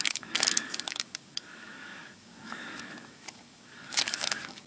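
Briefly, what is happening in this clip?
Clear plastic bags crinkling as small glass perfume bottles are handled inside them, coming and going with scattered light clicks and taps.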